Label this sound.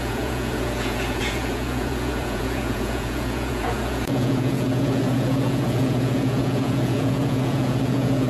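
appliance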